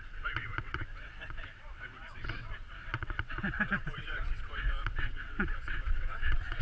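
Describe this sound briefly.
Scattered talk from a group of people nearby, over a steady low rumble and small knocks from a body-worn camera as the wearer moves.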